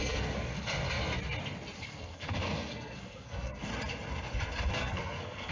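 Landslide rumble: earth, rock and building debris sliding down a hillside, a continuous deep noise that swells and fades irregularly.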